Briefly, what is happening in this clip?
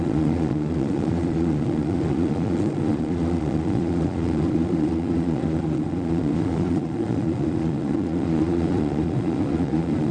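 Airliner cabin noise in flight: the steady, even low rush of the engines and airflow heard from inside the cabin.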